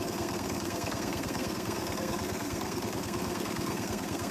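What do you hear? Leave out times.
Old stationary diesel engine running steadily and smoothly as it drives an irrigation water pump, with a rapid, even firing beat.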